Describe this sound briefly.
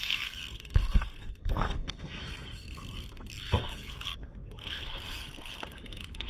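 Steady wind and water noise aboard a fishing boat at sea.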